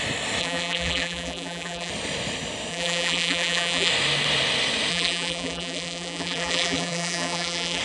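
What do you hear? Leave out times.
Handheld butane torch flame hissing steadily under the glass bulb of a siphon coffee maker, heating the water so that it rises into the upper chamber.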